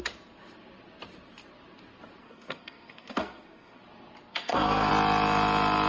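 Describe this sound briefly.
A few sharp clicks and knocks.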